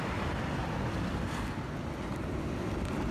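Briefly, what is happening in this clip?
Steady wind rumble on the microphone over the wash of sea water against the quay.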